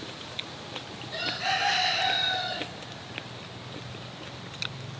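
A rooster crowing once: a single long call of about a second and a half, starting about a second in.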